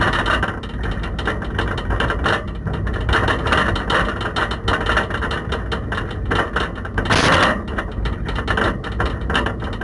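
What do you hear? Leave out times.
Camera rattling and clattering loose in a bicycle's front basket as the bike rolls over a rough, potholed road.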